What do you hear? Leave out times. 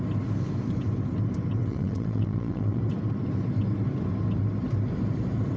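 Steady road noise inside a moving car's cabin: engine and tyre rumble while driving on the highway.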